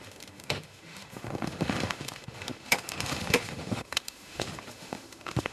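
Wood fire crackling and popping in a perforated metal fire barrel as it is stoked with more wood, with a run of sharp cracks, the loudest about two and a half and three seconds in.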